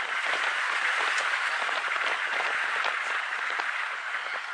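Steady rain pattering, a hiss dotted with scattered drop ticks.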